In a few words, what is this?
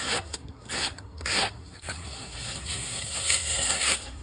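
utility knife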